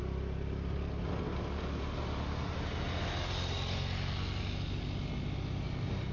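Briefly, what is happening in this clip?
TVS Jupiter scooter's single-cylinder engine running under way, its pitch rising and falling with speed over a steady low rumble.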